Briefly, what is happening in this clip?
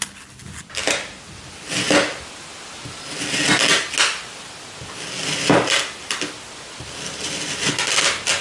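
Crunchy kinetic sand being sliced with a plastic knife.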